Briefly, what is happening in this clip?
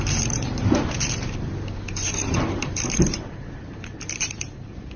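Front drag knob of a JK Series 4000 spinning reel being unscrewed by hand, its drag clicker giving short bursts of sharp metallic clicks with each twist. The clicker is fairly shrill.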